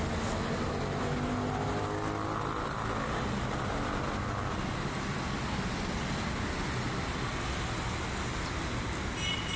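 Road traffic: a steady low rumble, with a motor vehicle swelling and fading as it passes between about one and four seconds in. A short high squeak comes near the end.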